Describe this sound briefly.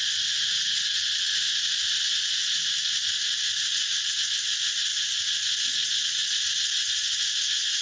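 Cicadas singing in a tree: a loud, continuous, high-pitched buzz that holds steady without a break.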